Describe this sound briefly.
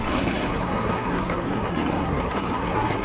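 Steady road and engine noise heard from inside a car's cabin while driving through a road tunnel.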